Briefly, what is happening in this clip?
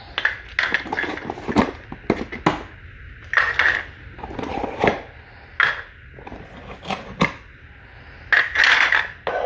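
Scissors cutting and crunching through a cardboard packaging insert, with irregular sharp clicks and knocks as hard plastic toy-train tunnel pieces are pulled free and set down on a tile floor.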